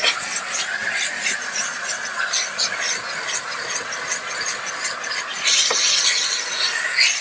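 Steam hissing from a Chief 100 steam cleaner's brush-tipped nozzle while the brush scrubs a plastic engine cover, with short rubbing strokes through the hiss. The hiss gets louder for a second or so about five and a half seconds in.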